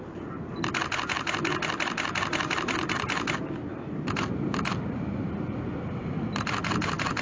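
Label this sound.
camera shutter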